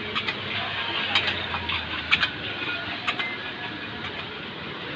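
City street traffic ambience: a steady hum and rush of passing vehicles, with scattered sharp clicks and knocks through it.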